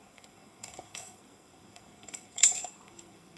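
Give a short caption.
Scattered light clicks and clinks of glass test tubes and small plastic bottles being handled on a lab bench.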